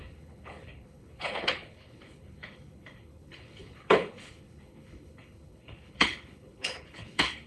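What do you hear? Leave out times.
Scattered knocks and clunks of kitchen cupboard doors and hot-sauce bottles being handled, a dozen or so separate short impacts.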